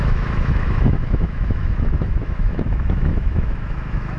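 Wind buffeting the microphone of a camera on a moving vehicle, over the steady running of the vehicle's engine.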